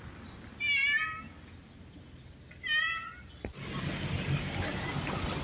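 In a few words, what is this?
cat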